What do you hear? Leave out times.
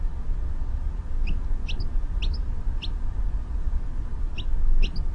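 Baby chick peeping: short, high, upward-sliding peeps in two quick runs of about four, over a steady low rumble.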